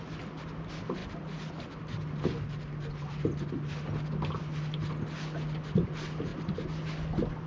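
Fishing reel cranked fast on a quick lure retrieve: a steady low hum that gets louder about one and a half seconds in and stops just before the end, with scattered light ticks and a louder knock at the very end.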